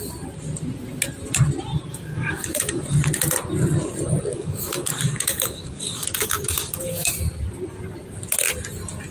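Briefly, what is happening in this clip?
Scattered light clicks and taps of a blue plastic threaded elbow fitting being turned by hand on the threads of a stainless steel check valve.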